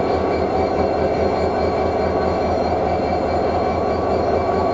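Diesel locomotive's engine running close by, a loud, steady low throb with a constant whine above it.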